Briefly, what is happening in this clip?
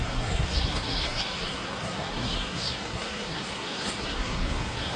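Outdoor ambience of small birds chirping in short, scattered calls throughout, over a low wind rumble on the microphone.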